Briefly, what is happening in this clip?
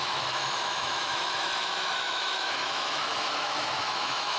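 Yardworks 2.5 hp corded electric chainsaw with skip chain, running at full speed and cutting through a small log: a steady motor whine over the rasp of the chain in the wood.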